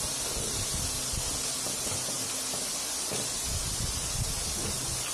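Steady hiss of background noise, with a few faint clicks and smacks from eating by hand.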